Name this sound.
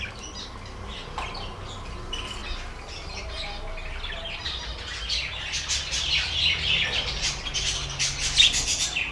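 budgie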